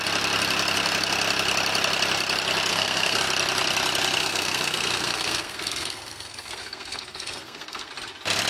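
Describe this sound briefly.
Powertrac 434 DS diesel tractor engine running hard under load, pulling a loaded double-axle dumper trailer up out of loose sand.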